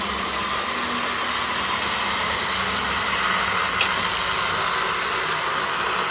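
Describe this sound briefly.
Model electric trains running on a layout: a steady whir and hiss.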